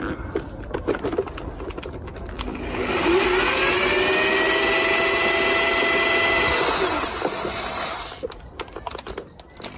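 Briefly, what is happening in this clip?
Bosch cordless drill drilling out the rivet that holds the gas strut to the console lid's hinge rail.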